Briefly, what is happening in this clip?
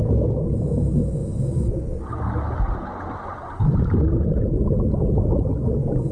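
A scuba diver breathing underwater through a regulator.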